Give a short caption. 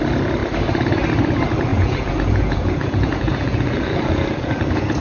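The ridden motorcycle's engine running steadily under way, with a faint, even ticking over the low rumble.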